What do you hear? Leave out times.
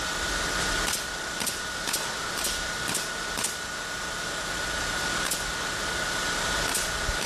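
Hammer striking nails into the shingled roof.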